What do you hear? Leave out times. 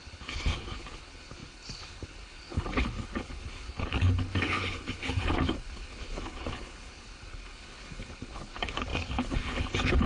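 Gusty low rumbling noise buffeting the camera microphone, swelling and falling in irregular waves, with scattered sharp taps and knocks.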